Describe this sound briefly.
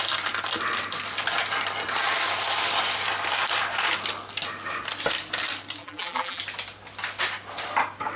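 Metal spatula scraping under a baked puff-pastry galette and baking paper crinkling as it is pulled away.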